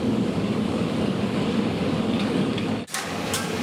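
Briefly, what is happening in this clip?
Diner kitchen noise: a griddle sizzling steadily, with light clicks of utensils.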